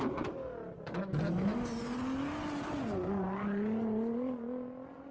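Car engine revving, with a few sharp pops near the start, then an engine note that climbs, dips about two and a half seconds in, and climbs slowly again.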